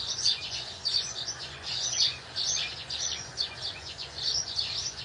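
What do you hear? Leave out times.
A flock of young chicks peeping, a dense unbroken chorus of short high calls over a faint steady low hum.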